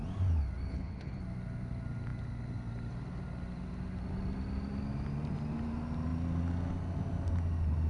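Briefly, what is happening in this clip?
Motorcycle engine running under way, its revs rising and falling through the bends, with wind rush on the microphone.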